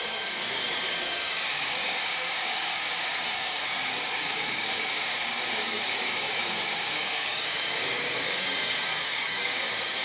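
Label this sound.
hair dryer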